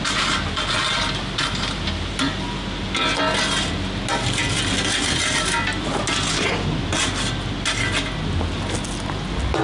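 Irregular scraping and clinking of metal tools working the coals and grate of an open-fire charcoal grill.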